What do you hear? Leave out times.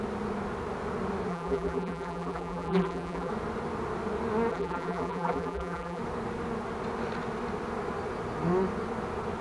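Honeybees buzzing around an open hive box: a steady hum with a few brief louder buzzes.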